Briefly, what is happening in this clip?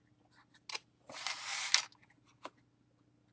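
A stack of trading cards being handled on a wooden table.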